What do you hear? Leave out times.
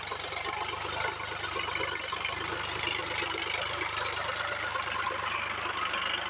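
Sonalika 42 hp tractor's diesel engine running steadily under load while it drives a rotary tiller through the soil, growing louder as the tractor comes close, with the tiller's churning clatter mixed in.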